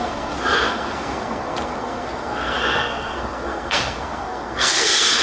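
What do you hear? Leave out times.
A man breathing through his nose in short puffs.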